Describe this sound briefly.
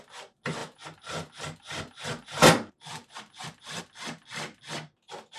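Milwaukee Fuel cordless driver with a 3/8-inch nut driver bit running screws back into the freezer door's slide brackets.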